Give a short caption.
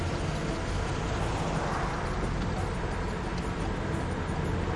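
Steady road and engine rumble heard from inside a moving car's cabin.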